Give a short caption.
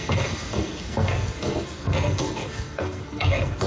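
A wooden ladle stirring thick rice pongal in a brass pot on a gas flame.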